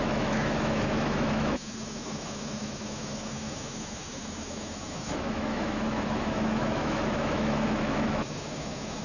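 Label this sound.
spray gun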